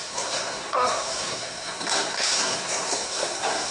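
A few short knocks and rustles from handling objects at a meeting table, over quiet room tone; the loudest two come close together about two seconds in.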